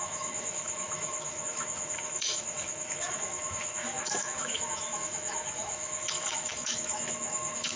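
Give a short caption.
Crickets chirping in a steady, rapid high trill. A few sharp clicks cut through it.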